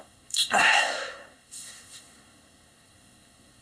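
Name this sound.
sneeze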